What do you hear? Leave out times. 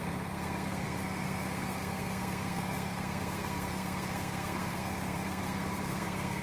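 Rice mill machinery running: a large engine hums steadily at constant speed, with a fixed low drone and several steady higher tones.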